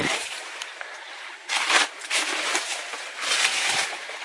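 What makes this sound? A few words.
footsteps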